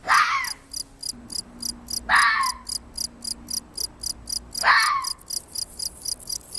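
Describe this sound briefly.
A red fox barking.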